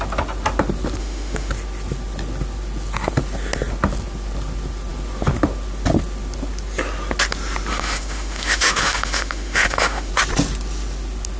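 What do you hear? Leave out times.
Handling noise from the recording device: irregular knocks, scrapes and rustles close to the microphone, with denser rustling in two stretches. A faint steady hum runs underneath.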